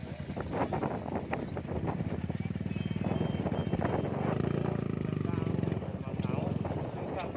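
Motorcycle engine running close by, getting louder through the middle and easing off near the end, with the chatter of a crowd of people around it.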